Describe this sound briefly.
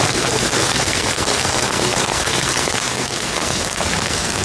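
Steady rain falling through the forest, many separate drops heard as sharp ticks over an even hiss.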